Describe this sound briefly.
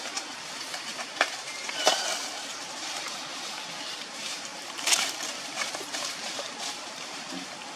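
Leaves rustling and twigs cracking as a monkey moves through leafy branches, over a steady outdoor hiss. Several sharp cracks come through.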